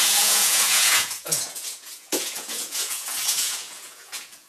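Plastic stretch wrap on a cardboard appliance box rustling and crinkling as it is handled, after a steady rushing noise in the first second, with a sharp click about two seconds in.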